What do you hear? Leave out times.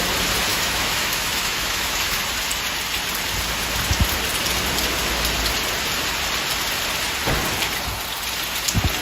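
Steady rain falling in Hurricane Helene's storm, with a few sharp ticks here and there.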